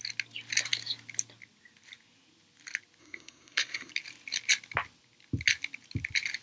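A plastic 3x3 speedcube turned quickly by hand: rapid, irregular clicking and clacking of the layers as they turn, with a few soft low thumps.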